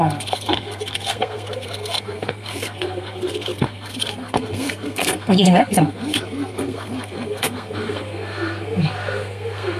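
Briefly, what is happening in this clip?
Knife cutting and scraping a large hill cucumber on a ceramic plate, with scattered sharp clicks as the blade taps the plate. A voice sounds indistinctly in the background at times, over a low steady hum.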